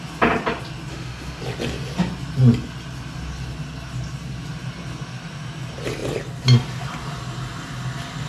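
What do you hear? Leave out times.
A person eating soup from a metal pot: a spoon knocking against the pot, and slurping and chewing, heard as scattered short sounds over a steady low hum.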